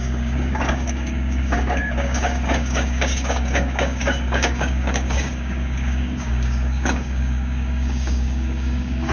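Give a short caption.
Hyundai R55-7A mini excavator's diesel engine running steadily as the arm digs.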